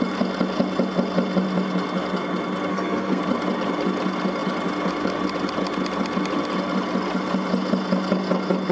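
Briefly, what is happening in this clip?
Small milling machine running.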